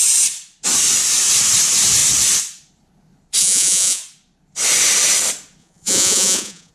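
Compressed-air blow gun with a long nozzle, fired in short hissing blasts, about five in a row with brief pauses between them and the second the longest, to blow debris out of the bolt holes in a jet ski hull.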